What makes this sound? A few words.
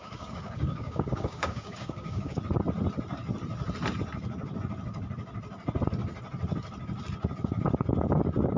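wind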